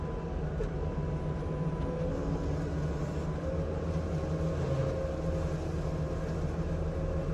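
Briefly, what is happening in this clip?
Forestry mulcher running steadily, its engine and spinning cutter head heard from inside the cab as it grinds brush and saplings.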